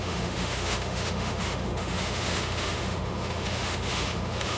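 Thin plastic shopping bag crinkling and rustling in irregular bursts as it is handled and rummaged through.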